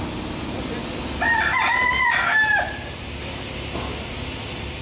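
A rooster crows once, a single call of about a second and a half starting about one and a half seconds in, over steady low background noise.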